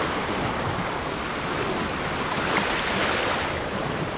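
Steady outdoor ambient noise: an even rushing hiss with no distinct events.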